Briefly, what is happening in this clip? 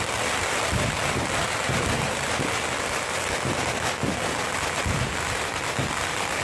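Fireworks going off at ground level in a continuous, rapid crackle of many small bangs, with no break.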